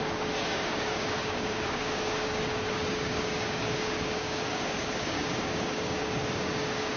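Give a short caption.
TFI CNC-6000H gantry plate drilling machine drilling steel plate: a steady whine at one pitch over an even hiss.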